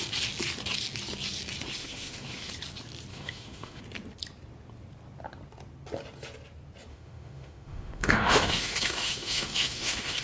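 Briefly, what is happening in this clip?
Close-up crinkling and crackling of a paper towel and foam tray heaped with small red chilli peppers as they are handled. It comes in three stretches.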